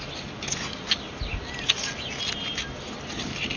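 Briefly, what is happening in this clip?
A small knife working raw vegetables by hand: cutting a tomato.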